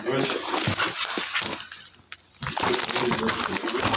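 Speech only: talking in a room, with a short pause about two seconds in.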